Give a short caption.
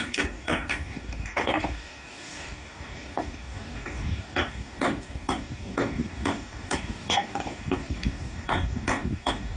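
Stonemason's hammer striking and chipping natural building stones to dress them.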